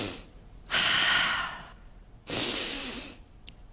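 A woman takes slow, deep breaths close into a handheld microphone as a guided breathing exercise. Each breath lasts about a second with a short pause between: one ends about half a second in, two full breaths follow, and another begins right at the end.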